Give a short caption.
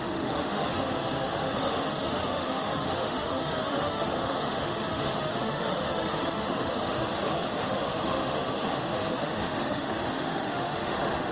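Floodwater rushing across a flooded low-water street crossing: a steady, even rush of water.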